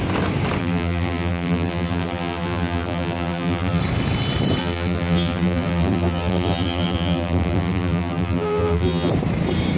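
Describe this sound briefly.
Steady road and traffic noise heard from a moving vehicle, with a few short beeps of vehicle horns.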